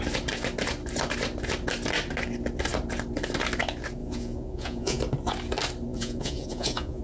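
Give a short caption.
A tarot deck being shuffled by hand.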